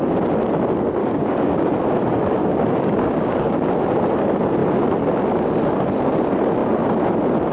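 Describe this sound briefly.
Steady rumble and rush of a Vivalto double-deck commuter train running at speed, heard from inside the upper deck.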